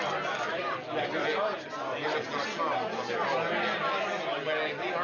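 Only speech: close conversation between men, over the overlapping chatter of a crowded room.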